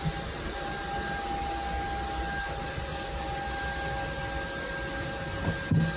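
Steady background hiss with a faint constant hum, and a single short low thump about six seconds in.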